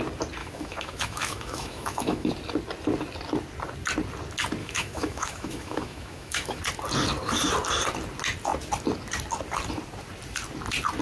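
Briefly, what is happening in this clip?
Chewing and crunching at close range: wet mouth clicks and smacks as a person eats rice and chicken curry by hand, in irregular runs of sharp clicks.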